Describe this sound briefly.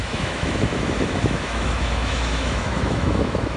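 Caterpillar E120B hydraulic excavator running under load as it digs soil and dumps it into a dump truck. The engine drones and surges with each dig and swing.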